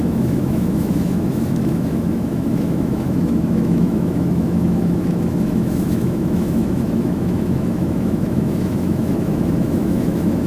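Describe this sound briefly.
Steady engine and road noise of a Mitsubishi Pajero Mini under way, heard from inside the cabin as a low drone.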